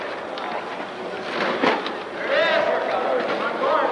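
Gym game noise: voices calling out over the rolling and clatter of manual sport wheelchairs on the court, with one sharp knock a little before the middle and a shout about two and a half seconds in.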